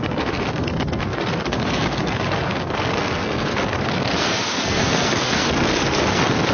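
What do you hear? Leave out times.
Wind rushing and buffeting over the microphone of a camera filming from a moving car, mixed with the car's road noise.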